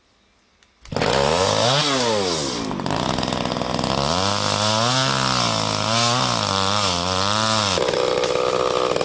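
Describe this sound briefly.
Two-stroke chainsaw cutting into a tree trunk.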